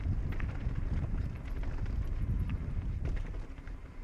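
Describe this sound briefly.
Mountain bike riding fast down a rough trail: wind buffeting the microphone over the tyres rolling and the bike rattling on the ground.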